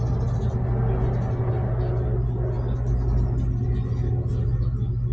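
A steady low hum with a rumbling background noise, unchanging in level.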